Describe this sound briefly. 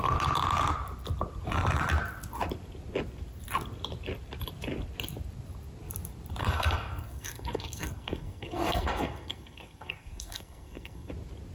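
A person biting and chewing a soft, soaked cookie with whipped cream. The eating sounds come in several bursts with quieter mouth sounds between.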